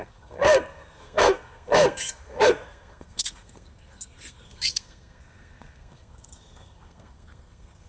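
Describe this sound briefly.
Dog barking in short, loud barks.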